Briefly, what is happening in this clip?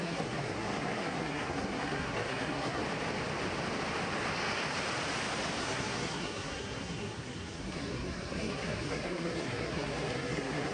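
Ocean surf breaking and washing in, a continuous rush of waves and whitewater with wind buffeting the microphone.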